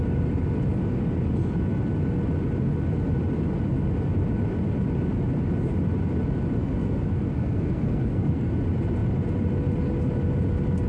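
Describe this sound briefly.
Cabin noise inside a Boeing 737-800 on its landing approach: a steady rush of airflow and the CFM56-7B turbofan engines, with a faint hum held at one fixed pitch.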